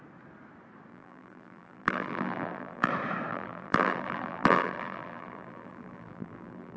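Four shotgun shots at a driven game shoot, about a second apart and coming a little quicker towards the end, each followed by a rolling echo that dies away.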